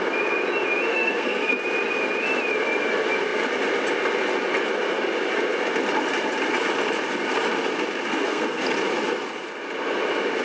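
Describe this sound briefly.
Steady engine and road noise inside a bus driving over rough ground, with the bus body rattling.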